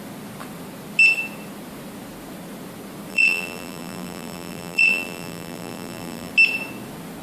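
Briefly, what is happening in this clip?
Smartphone barcode-scanner app beeping through the phone's speaker.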